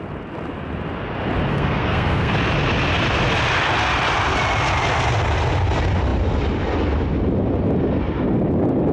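Boeing 747-400F freighter arriving, its four jet engines a steady rushing noise that swells about a second in and then holds. A faint whine drops slowly in pitch as it passes.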